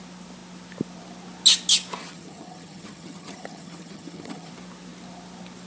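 A small dog gives two short high-pitched squeaks about one and a half seconds in. Near the end comes a quick run of sharp clicks.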